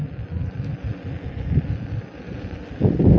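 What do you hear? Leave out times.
Wind buffeting the microphone of a rider on an electric unicycle. It grows steadily louder.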